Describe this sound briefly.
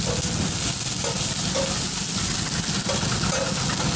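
Shredded cabbage and onion sizzling on a hot flat griddle, with a metal spatula scraping and tapping the pan surface several times as the vegetables are tossed.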